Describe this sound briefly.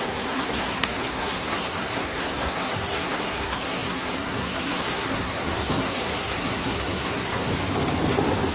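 Steady rain falling on the street and lawns.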